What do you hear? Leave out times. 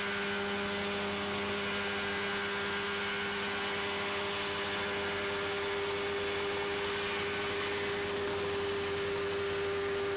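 Mosquito XE microlight helicopter's two-stroke engine and rotor running loud and steady at flight power as it lifts into a low hover just above the ground.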